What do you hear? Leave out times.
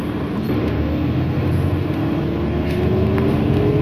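Irisbus Citelis city bus heard from inside while driving: engine and drivetrain running over road rumble, with a whine that climbs and drops back several times as the bus speeds up and slows.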